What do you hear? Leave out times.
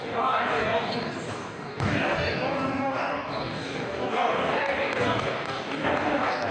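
Sounds of a basketball game on a hardwood gym floor: many short, high sneaker squeaks, the ball bouncing, and players' voices calling out, all echoing in the large hall.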